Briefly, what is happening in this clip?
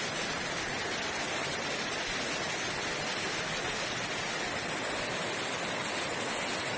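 Steady rush of flowing water from a stream, an even hiss with no breaks.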